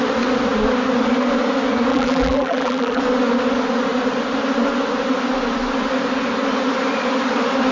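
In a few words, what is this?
bee swarm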